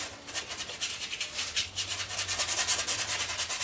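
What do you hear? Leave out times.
A paintbrush scrubbing oil paint onto canvas in quick, repeated scratchy strokes.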